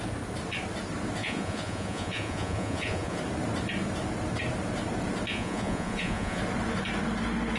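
Steady mechanical ticking, about five ticks every four seconds, over a faint low hum that grows louder near the end.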